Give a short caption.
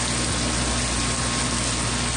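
Steady rush of running water with a constant machine hum underneath.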